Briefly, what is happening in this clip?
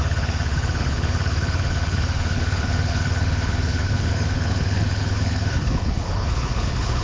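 Honda motorcycle engine running steadily while riding along a road, heard from the rider's seat.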